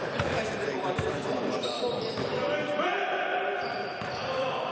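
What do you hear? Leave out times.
Basketball bouncing on a hard court, with short high squeaks and indistinct voices in a large, echoing hall.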